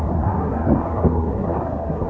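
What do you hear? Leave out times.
Wind buffeting the microphone over a steady low rumble.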